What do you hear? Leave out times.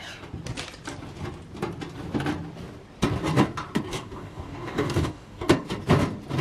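Thin titanium panels and pins of a folding mini wood stove being handled and fitted together: irregular scraping, rubbing and sharp metallic clicks.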